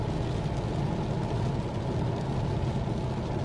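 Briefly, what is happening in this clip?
Car driving on a wet road, heard from inside the cabin.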